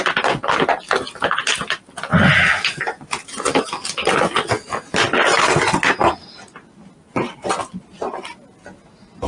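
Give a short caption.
Thick plastic MRE bag being cut open with a knife and its packets pulled out and handled: bursts of tearing, crinkling and rustling plastic with scattered clicks, broken by several short pauses.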